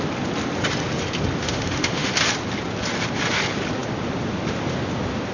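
Dry twigs crackling as they catch fire in a small steel fire stand, with scattered sharp pops and two brief louder spells of crackling and hissing about two and three seconds in.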